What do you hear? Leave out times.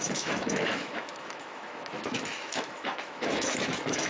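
Five-week-old basenji puppies play-fighting, with puppy vocal sounds and the scuffle of paws and bodies on a blanket. It comes in busy bursts separated by short lulls.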